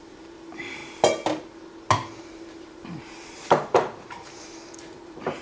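A white ceramic canister with a bamboo lid being handled on a countertop, the lid lifted off and set back, with about six sharp knocks and clinks. The loudest come about a second in and around four seconds in. A faint steady hum runs underneath.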